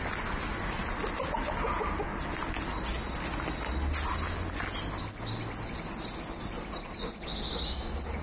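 Hens clucking in a chicken run, a few short calls about a second in. From about halfway, a small bird's high, rapid trills repeat over them.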